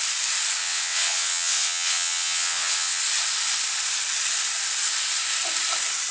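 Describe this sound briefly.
Sliced vegetables sizzling in oil and margarine in a frying pan, turned with a spatula that scrapes against the pan.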